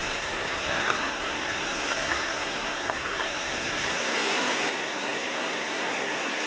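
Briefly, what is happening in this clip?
Ocean surf rushing in a steady wash of noise, its character changing abruptly several times.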